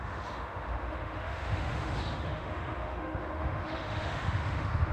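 Outdoor ambience: a steady low rumbling noise, with a few faint, short high chirps of birds.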